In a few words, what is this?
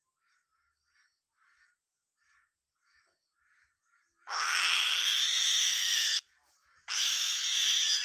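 bird of prey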